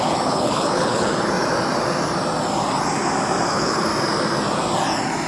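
Handheld butane torch running with a steady hiss, held over wet acrylic pour paint to pop surface bubbles. It eases off near the end.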